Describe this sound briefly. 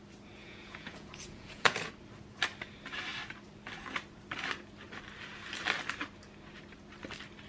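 Food being handled and cut up by hand: plastic bag rustling and a knife clicking and scraping on a plate in scattered short bursts, over a faint steady low hum.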